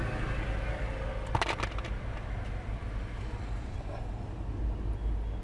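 A wire stripper clicking shut on a wire four or so times in quick succession, about one and a half seconds in, over a steady low rumble.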